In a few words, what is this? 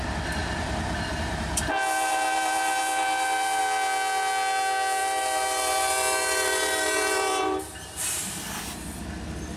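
freight train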